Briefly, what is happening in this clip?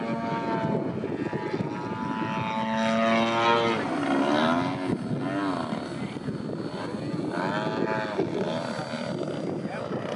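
Engine and propeller of a large radio-controlled 3D aerobatic airplane in flight.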